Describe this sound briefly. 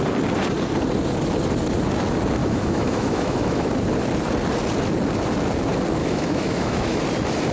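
Steady road and wind noise of a vehicle travelling at speed along a highway.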